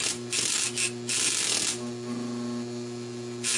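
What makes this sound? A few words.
electric sparks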